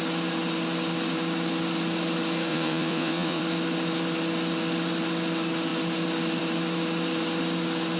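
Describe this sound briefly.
Atlas Copco rotary screw air compressor running loaded: a steady hum with several constant tones, as it builds outlet pressure back up toward 8 bar.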